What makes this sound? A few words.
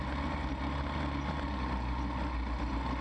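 ATV engine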